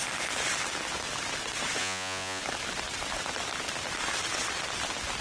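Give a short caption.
Steady rain pattering.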